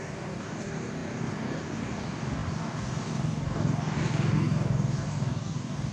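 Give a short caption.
Motor traffic passing by.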